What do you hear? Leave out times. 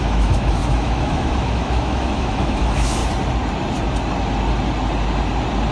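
Steady low rumble of a car's engine and tyres heard from inside the cabin while driving in traffic.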